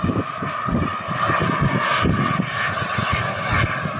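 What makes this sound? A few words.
model jet engine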